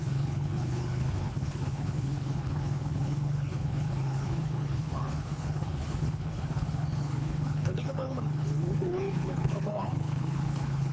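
A steady, loud, low engine hum, as of a motor vehicle idling close by, with faint voices in the background about seven and a half seconds in.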